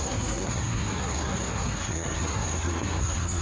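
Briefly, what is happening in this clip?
Crickets trilling in a steady, high-pitched night chorus.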